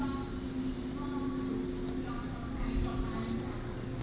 Xinying Station, 台南市新營區 - Walk at the station
Walk at the station, From the station hall, Through the underground road, To the station platform, Station information broadcast.
Xinying District, Tainan City, Taiwan, January 2017